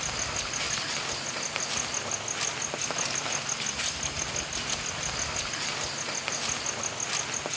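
Night ambience: an insect chirping in a steady high-pitched pulse, about four chirps a second, over a soft even background hiss.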